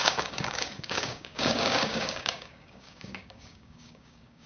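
Foil wrapper of a Magic: The Gathering booster pack crinkling as it is torn open and pulled off the cards. The crinkling is loudest in the first two and a half seconds, then dies down to a few faint rustles.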